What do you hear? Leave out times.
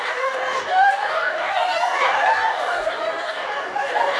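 People laughing without a break through the whole stretch.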